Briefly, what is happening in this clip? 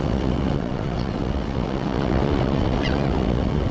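Ocean surf breaking, with wind on the microphone.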